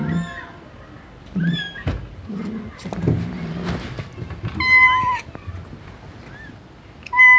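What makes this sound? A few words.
cat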